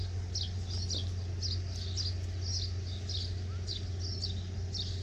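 A small bird chirping over and over, short high chirps about twice a second, with a steady low hum underneath.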